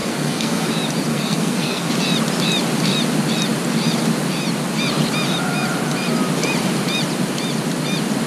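A bird calling in a quick series of short arched chirps, about two to three a second, which stop about seven seconds in, over a steady low background hum.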